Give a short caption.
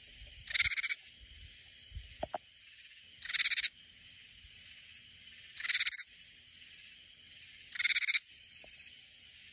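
Katydid singing.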